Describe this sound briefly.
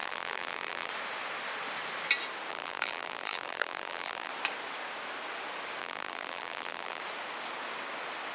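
Stir-fried pork and kimchi sizzling in a wok on a camp stove.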